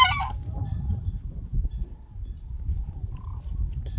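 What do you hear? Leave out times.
Domestic geese honking.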